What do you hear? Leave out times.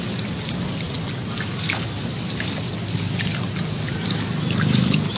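Rice plants rustling.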